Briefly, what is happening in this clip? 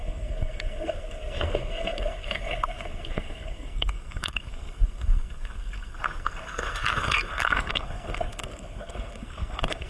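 Shallow pool water splashing and sloshing around the dogs' legs, heard muffled through an action camera's underwater housing.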